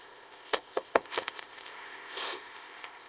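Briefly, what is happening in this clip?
Sharp wooden knocks and clacks, about a dozen, several in quick pairs, as a wooden cutting board and knife are handled at a campfire. Between them come short spells of sizzling from slices of deer heart frying in a cast iron skillet.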